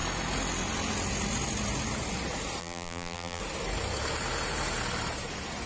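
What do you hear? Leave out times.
Mitsubishi Canter truck's diesel engine running as the truck moves off slowly, the sound fading gradually.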